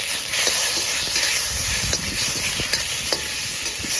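Pork pieces frying in hot fat in a pan, a steady sizzle with irregular crackling pops, as the fat renders out of the meat into cooking oil.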